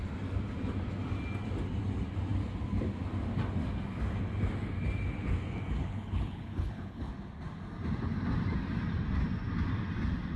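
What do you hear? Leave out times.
Freight train's flatcars loaded with trash containers rolling past.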